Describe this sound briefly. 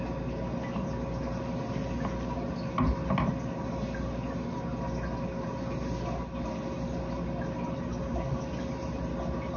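Steady background hum and hiss with a constant tone, unchanging throughout.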